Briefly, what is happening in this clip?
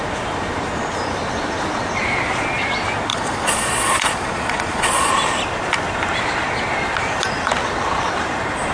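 Scattered sharp clicks, about a dozen, irregularly spaced over quiet outdoor ambience, with faint bird calls now and then.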